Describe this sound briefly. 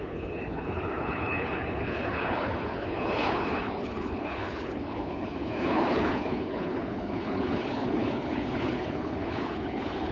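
Military jet flying over, its engine noise loud and swelling several times, with a thin whine that slowly falls in pitch.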